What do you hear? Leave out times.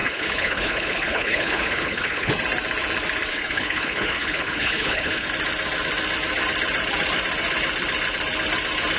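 A band sawmill's engine running steadily at an even pitch, with no cut under way.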